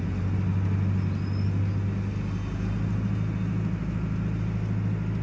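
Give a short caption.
Small river passenger ferry's engine running steadily as the boat gets under way and crosses the water.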